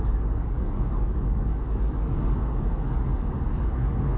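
Steady low rumble of a car driving along a road, with engine and tyre noise heard from inside the cabin.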